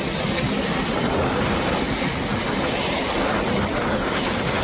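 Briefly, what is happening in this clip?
Wind buffeting the microphone over the rush of waves and wake, with the low steady drone of a large motor yacht's engines as it powers out through choppy water.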